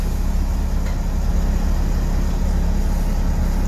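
Mercedes-Benz Sprinter van's engine idling, a steady low hum heard from inside the cab.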